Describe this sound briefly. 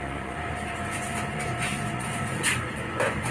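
Kittens bumping inflated latex balloons about on a tile floor.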